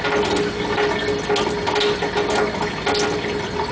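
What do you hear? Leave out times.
Kitchen tap running a thin stream into a stainless steel sink, with a steady hum underneath. Scattered short clicks and knocks of hands handling a small glass bottle and its cap.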